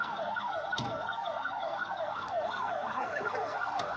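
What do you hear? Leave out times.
Ambulance siren sounding continuously in a fast, rapidly rising-and-falling yelp.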